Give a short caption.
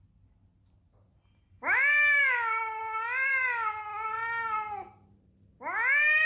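A domestic cat yowling angrily at another cat in a territorial standoff: five long, drawn-out yowls that rise and fall in pitch, the fourth one longest and wavering.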